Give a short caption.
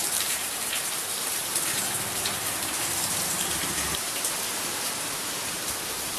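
Steady rain falling: an even hiss full of fine drop ticks.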